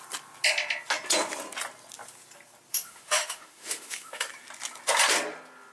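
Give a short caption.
Metal boat-hoist frame parts clanking and knocking together as a beam is fitted to a post joint.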